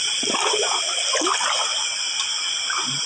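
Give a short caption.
Shallow water splashing and sloshing in short irregular bursts as someone wades, over a steady high-pitched chorus of night insects.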